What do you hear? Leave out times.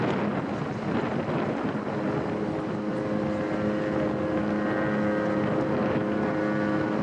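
A large cruise ship's propulsion machinery humming as it manoeuvres off its berth.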